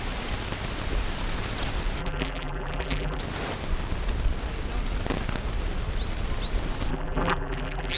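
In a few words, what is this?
wind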